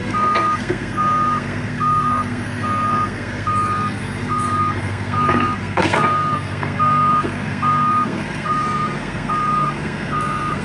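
Excavator's travel alarm beeping steadily, one unchanging tone a little more than once a second, starting about half a second in, over the low steady running of the machine's engine. A single sharp knock sounds about halfway through.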